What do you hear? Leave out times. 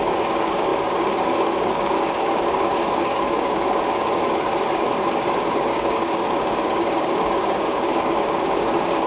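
16mm film projector running steadily, playing a silent film.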